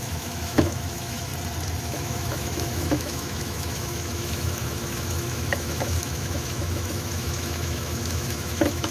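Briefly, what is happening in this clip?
Shrimp sizzling in hot oil with garlic and ginger in a stainless steel wok, a steady frying sound. A metal utensil scrapes and clicks against the wok as the shrimp are turned.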